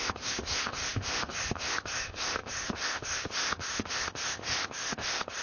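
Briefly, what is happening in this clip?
Hand air pump worked in fast, even strokes, each stroke a short rush of air, pumping up a PVC inflatable boat's air chambers.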